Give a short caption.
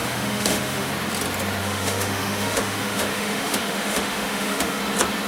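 Steady hum of an electric fan, with faint scattered clicks and scrapes of a hobby knife shaving wood.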